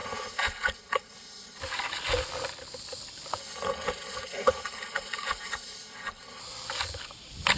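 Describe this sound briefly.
Croquet mallet striking balls, heard from a camera mounted on the mallet: about five sharp knocks.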